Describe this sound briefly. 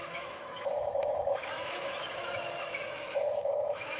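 Huina radio-controlled toy excavator's small electric gear motors whirring as the machine works its arm.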